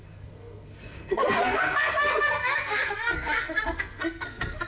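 A person bursts out laughing about a second in: a loud laugh that runs on in quick repeated bursts and slowly tapers off.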